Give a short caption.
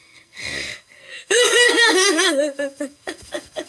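A person laughing in a high-pitched voice: a couple of breathy gasps first.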